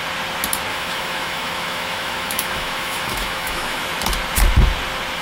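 A few scattered clicks from a computer's mouse, trackpad or keys, the loudest a heavier double knock about two-thirds of the way through, over a faint steady hum.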